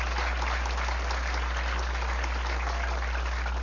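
Audience applauding steadily, a dense patter of many hands, with a steady low hum underneath.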